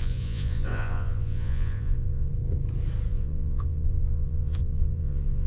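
2023 Toyota Tacoma's 2.7-litre four-cylinder engine running at low speed, heard from inside the cab, with a steady low rumble. Two faint clicks come about three and a half and four and a half seconds in.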